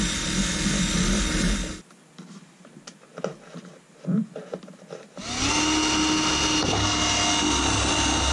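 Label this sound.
drill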